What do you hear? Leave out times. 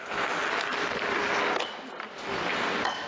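Ice hockey skates scraping and carving on rink ice, with repeated sharp clacks of sticks and puck striking sticks, pads and boards.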